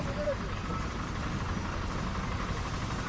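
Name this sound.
road traffic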